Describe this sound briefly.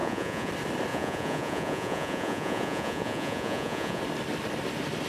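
Mercury 60 hp outboard motor running steadily while the boat is underway, with wind and water noise.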